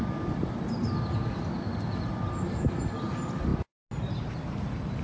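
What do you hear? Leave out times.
Outdoor ambience in an open park: a low, uneven rumble of noise.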